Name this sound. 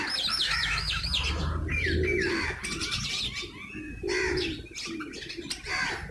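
sparrow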